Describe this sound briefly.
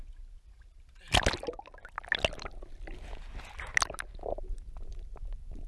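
Action camera mounted on a boat flopping down into the sea.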